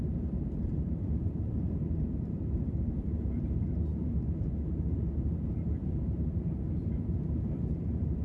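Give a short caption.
Steady deep rumble of an Airbus A320's engines and rushing air, heard from a seat inside the passenger cabin.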